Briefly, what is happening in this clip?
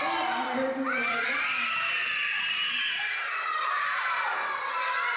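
A room full of children shouting out all at once, many high voices overlapping as they call out answers.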